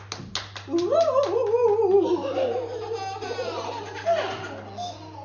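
A few claps, then a group of young children bursting into high-pitched laughter that fades off.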